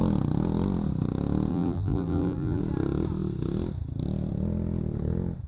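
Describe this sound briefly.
Trail motorcycle engine running at low, steady revs.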